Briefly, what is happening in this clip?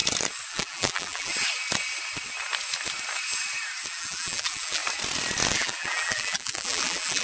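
Hand socket ratchet clicking in repeated runs of rapid clicks as bolts under the truck are run in and tightened, with metal clinks of tools and bolts in between.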